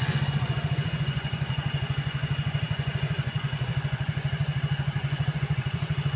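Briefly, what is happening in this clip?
Yamaha Mio J scooter's single-cylinder four-stroke engine idling with the CVT cover off, an even rapid pulsing.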